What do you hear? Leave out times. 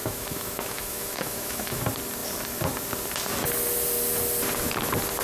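Steady hiss of an aluminum melting furnace, with irregular crackles and clicks as the molten aluminum is stirred with a metal rod.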